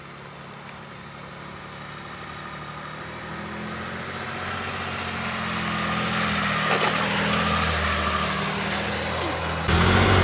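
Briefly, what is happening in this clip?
Opel Vectra C's 3.0 V6 CDTI turbo-diesel engine pulling the car up a dirt-and-snow track, with tyre noise on the ground.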